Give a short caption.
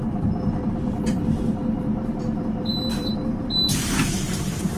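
Solaris Urbino 12 III city bus idling on its 9.2-litre DAF six-cylinder diesel, with the clatter it makes at low revs.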